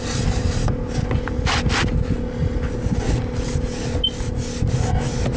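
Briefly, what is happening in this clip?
Steel scissor blade being stroked over and over across a wet sharpening stone, a gritty scraping of blade on stone.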